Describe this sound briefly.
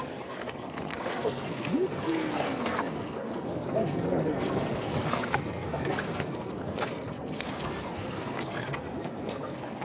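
Choppy sea water rushing and slapping against a kayak's hull, with irregular splashes from the strokes of a Greenland paddle.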